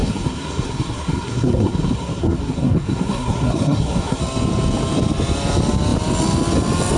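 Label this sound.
RC helicopter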